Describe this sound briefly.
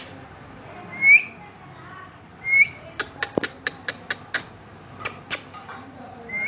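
Indian ringneck parakeet giving three short rising whistles.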